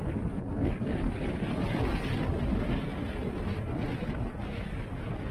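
Road noise from a car being driven: a steady rumble of tyres and wind with a hiss above it, easing a little near the end.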